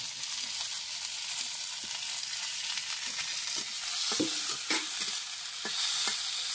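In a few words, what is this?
frying food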